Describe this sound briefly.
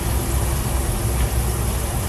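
Steady sizzling of a batch of french fries deep-frying in hot oil in a pan on a gas burner, a constant hiss over a low steady hum.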